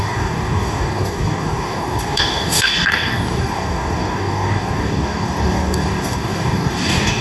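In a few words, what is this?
metal cover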